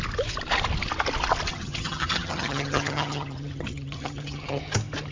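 Fishing boat's motor running steadily, with scattered short knocks and clatter over it.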